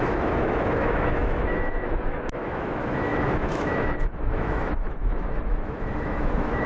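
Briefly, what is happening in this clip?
Jet airliner engines in flight: a steady, loud rush of engine noise with a faint high whine that comes and goes.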